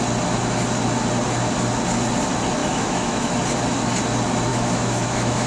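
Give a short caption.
Steady low hum and hiss of room background noise.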